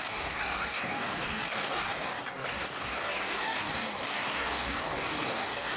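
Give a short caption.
Remote-control toy sports car driving over stone paving, its small motor and wheels making a steady whirring rush.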